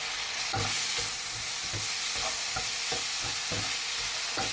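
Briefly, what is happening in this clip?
Shredded dried tuna thokku sizzling in a non-stick frying pan as it is stirred with a wooden spatula. The spatula scrapes through the mix and knocks lightly against the pan a few times.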